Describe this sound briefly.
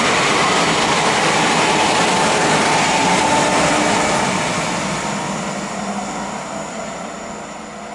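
Koleje Małopolskie EN78 electric multiple unit passing on the line. An electric whine rises slowly in pitch as it approaches.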